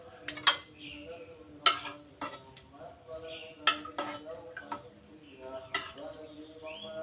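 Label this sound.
spoon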